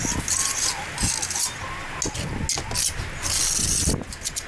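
Irregular light clicks and scrapes of hand tools being worked against a concrete block wall, with a short scrape about three and a half seconds in.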